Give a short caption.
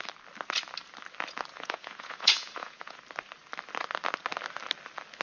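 Rain pattering: a dense, irregular stream of small ticks.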